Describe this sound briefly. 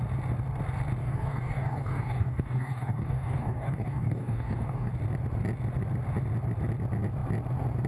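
Wind rushing over the microphone of a camera on a bicycle descending a mountain road at speed: a loud, steady rumble with no breaks.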